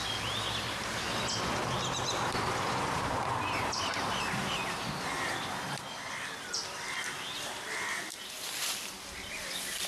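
Outdoor ambience of birds calling, among them crows cawing, over a broad rushing noise with a low hum that swells to its loudest about three and a half seconds in and then fades.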